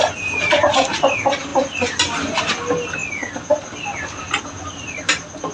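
Chickens calling with short falling chirps and clucks. Sharp clinks of a metal ladle against a cooking pot sound throughout.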